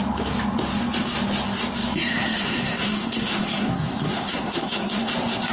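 Shaving brush working soap lather onto a wet leg: a quick, irregular run of brushing strokes, with a low steady hum underneath.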